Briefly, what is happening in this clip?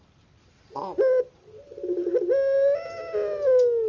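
Female ringneck (Barbary) dove of the Indonesian puter pelung type cooing, the rhythmic 'crying' coo prized by keepers. Each coo opens with a short rising-and-falling note, runs into a quick rolling stutter.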